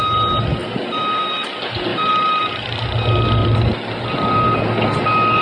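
A vehicle's reversing alarm beeping steadily, about one high beep a second, over a low rumble.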